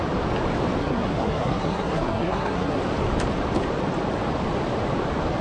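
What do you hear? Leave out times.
Steady rushing of turbulent river water pouring below a dam's open gates, with a few faint ticks.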